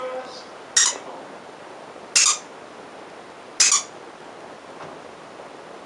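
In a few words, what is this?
dog toy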